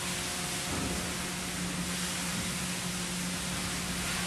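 Fire hose spraying a jet of water onto a ship's anchor chain to wash it down as it is hauled in, a continuous rushing hiss. A steady low hum runs underneath.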